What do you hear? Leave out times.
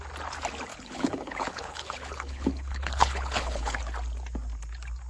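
Water sloshing and splashing as a gold pan of sand and gravel is swirled and dipped in a shallow stream.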